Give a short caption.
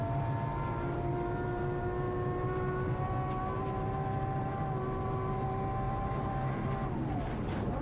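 BMW M3 rally car's engine heard from inside the cabin, running hard at high revs on a gravel stage; its pitch drops and climbs back several times at gear changes and lifts off the throttle. Constant road and gravel noise from the tyres underneath.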